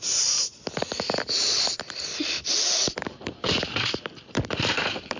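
Three short bursts of loud rustling hiss, with many sharp clicks and knocks between them: toys and plastic pieces handled close to the microphone.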